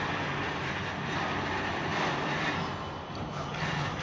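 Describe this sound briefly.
Air bubble pouch making machine with its stacking conveyor running.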